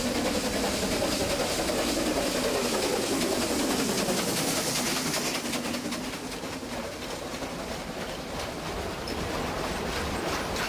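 Narrow-gauge steam locomotive passing close by in a cloud of its own steam, hissing, followed by a rake of loaded clay wagons rolling past, their wheels clicking over the rail joints. Near the end the sound drops off suddenly, then a loud steam whistle blows for about a second.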